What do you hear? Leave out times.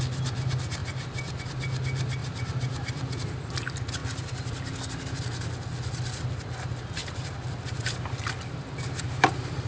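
Continuous scrubbing and scraping as a hand tool works back and forth over a grimy outboard tiller handle soaking in a bucket of old gasoline, cleaning off the caked dirt.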